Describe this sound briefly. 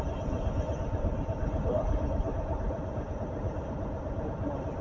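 Diesel train engine idling steadily, with a constant hum over a low rumble.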